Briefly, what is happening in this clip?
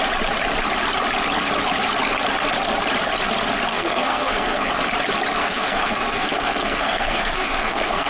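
Running water rushing steadily and without a break, like a stream or cascade.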